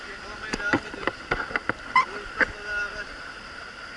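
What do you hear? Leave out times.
Stream water heard through a submerged camera.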